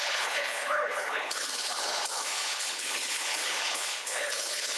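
Airsoft gunfire: a rapid series of sharp cracks and clicks from the guns, and BBs striking the plywood barricades.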